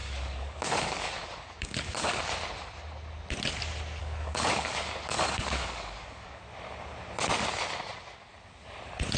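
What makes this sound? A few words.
fireworks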